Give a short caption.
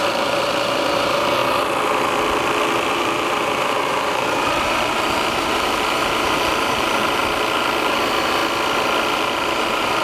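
Refrigerant recovery machine running steadily, its compressor and fan pumping refrigerant out of an air conditioner into a recovery tank.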